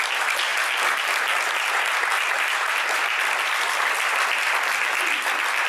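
Audience applauding, a dense steady clapping from a room full of people.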